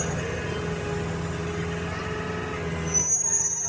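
Hydraulic excavator's diesel engine running steadily with a low hum, and a high thin whine joining about three seconds in.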